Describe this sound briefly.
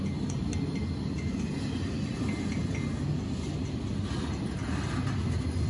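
Double-stack intermodal freight train's well cars rolling past: a steady low rumble of steel wheels on the rails.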